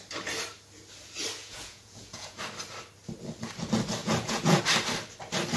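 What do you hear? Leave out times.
A bread knife sawing back and forth through the crisp crust of a freshly baked onion baguette. A few light strokes come first.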